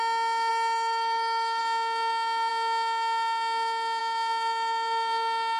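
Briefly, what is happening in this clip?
ASC T-121 outdoor warning siren sounding its steady alert signal: a loud, unbroken held tone with a weaker lower tone beneath it. The siren has missed its cancel tones, so an alert that normally lasts a minute keeps running.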